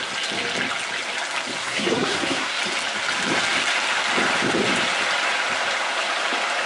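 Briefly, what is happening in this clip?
Raw potato strips sizzling and bubbling hard in the hot oil of a stainless-steel fryer: a steady, dense hiss.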